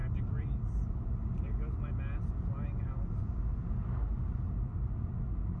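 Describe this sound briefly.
Steady road noise of a car driving on a rough asphalt back road, heard inside the cabin: a constant low rumble of engine and tyres.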